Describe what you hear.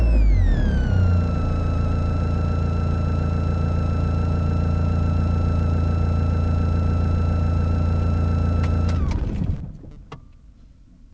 Sound effects > Vehicles
Ford 115 T350 - Engine from interior passanger leg area (EMF interference)
Tascam, 2003-model, 2025, SM57, T350, Single-mic-mono, France, Old, August, Ford-Transit, 2003, Van, A2WS, Vehicle, FR-AV2, Mono, 115, Ford